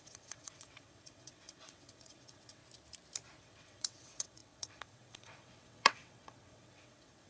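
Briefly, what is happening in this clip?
Irregular light clicks and taps from a small clear plastic container being handled while tiny black sprinkles are shaken out over slime.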